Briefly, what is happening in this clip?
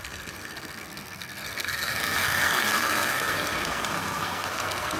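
Model train running past on the layout's track.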